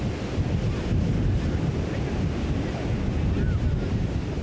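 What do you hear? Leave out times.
Wind buffeting the microphone over the steady wash of surf on the shore.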